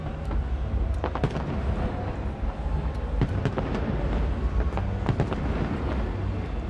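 Aerial firework shells bursting in quick succession: a continuous deep rumble of booms, with sharp cracks scattered through it.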